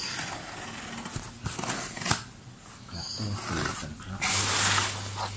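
Packing tape being picked at and peeled off a cardboard box, with scrapes and taps of fingers on the cardboard and a longer tearing rip of tape about four seconds in.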